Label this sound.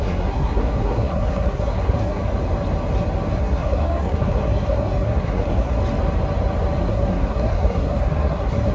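locomotive engine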